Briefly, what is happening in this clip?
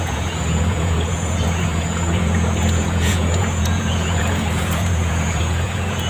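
Steady low motor hum running without a break, with a faint high buzz pulsing above it.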